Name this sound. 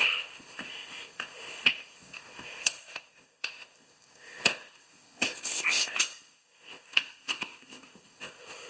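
tire iron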